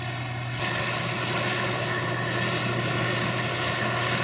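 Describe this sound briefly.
Case IH 2166 Axial-Flow combine harvesting corn: its diesel engine and threshing machinery run with a steady, loud drone.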